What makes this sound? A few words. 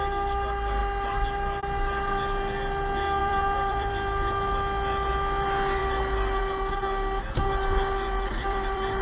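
car horn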